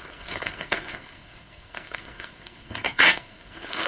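Paper mailing envelope crinkling as it is cut with scissors and pulled open by hand: a few short crinkles, a quiet stretch, then a louder crackle about three seconds in.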